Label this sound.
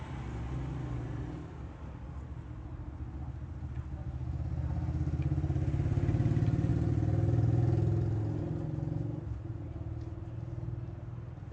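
vehicle engine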